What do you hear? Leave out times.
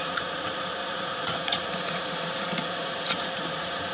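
Fast-forwarded kitchen audio of beef cubes searing in oil in a stainless stockpot: a steady sizzling hiss with a thin steady hum, dotted with quick clinks and brief high chirps.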